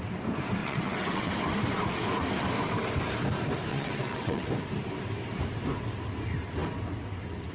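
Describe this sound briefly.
A Hakodate streetcar running along the rain-wet track past the stop and away.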